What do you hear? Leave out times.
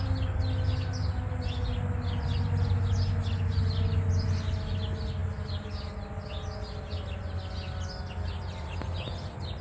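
A Federal Signal 2001-SRNB outdoor warning siren winding down after sounding for a severe thunderstorm warning.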